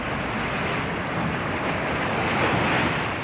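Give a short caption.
Rushing sea waves with wind, swelling and easing.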